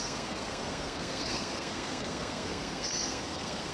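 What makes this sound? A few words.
bird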